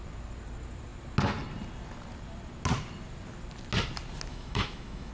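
A basketball bouncing on concrete pavement: several sharp separate bounces, the first about a second and a half in the loudest, the later ones coming quicker and softer.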